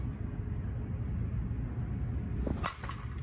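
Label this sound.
softball bat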